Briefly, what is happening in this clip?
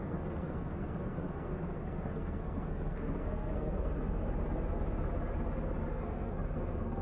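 Black Hawk-type military helicopter flying overhead in a circle.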